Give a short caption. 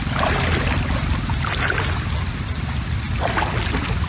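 Water running along a muddy irrigation ditch, over a steady low rumble.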